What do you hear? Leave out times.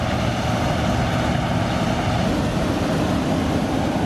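John Deere 9870 STS combine running steadily as it harvests soybeans with its draper header: a loud, constant mechanical noise.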